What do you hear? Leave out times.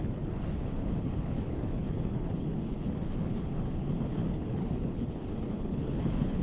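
Wind buffeting the microphone of a camera carried on a paraglider in flight.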